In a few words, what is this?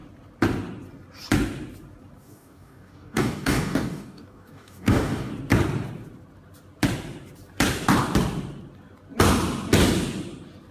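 punching pads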